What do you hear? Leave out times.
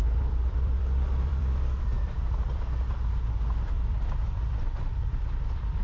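Steady low rumble of a vehicle driving along a dirt street, picked up by a camera mounted on it.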